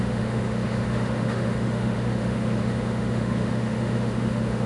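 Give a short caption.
A steady low electrical hum, like a motor or appliance running, unchanging throughout.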